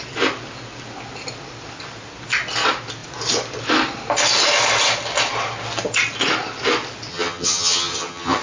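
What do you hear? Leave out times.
Ice being crunched and chewed close to the microphone, in quick runs of crunches with short pauses between them. A plastic spoon scrapes and clicks against ice in a foam cup.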